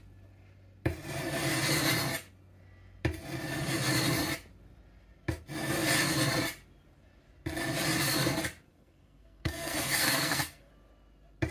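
Steel lopper blade being sharpened on a 600-grit sharpening stone: six slow push strokes about two seconds apart. Each stroke starts with a light click as the blade meets the stone, followed by a rasping scrape of about a second.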